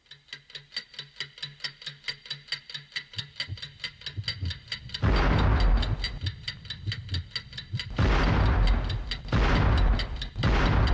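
A clock ticking rapidly and evenly, counting down, joined at first by a low pulsing tone. From about five seconds in, heavy deep booms come roughly once a second over the ticking.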